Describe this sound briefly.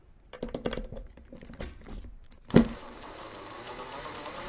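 Cordless drill-driver backing screws out.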